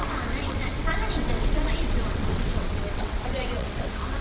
Huanbei Station, Zhongli, Taoyuan City - walking at MRT station
Walking at MRT station, from the station platform, Through the hall, To export direction
Binaural recordings, Sony PCM D100+ Soundman OKM II
Taoyuan City, Taiwan, 28 February 2018, ~23:00